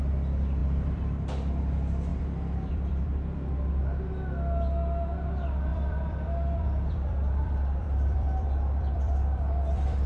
Istanbul, sur les hauteurs. Sons du Bosphore et d'un chantier proche. mai 2007
Beyoğlu/Istanbul Province, Turkey